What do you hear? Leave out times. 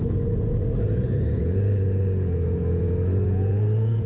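Kawasaki ZX7R's inline-four engine running steadily at low revs.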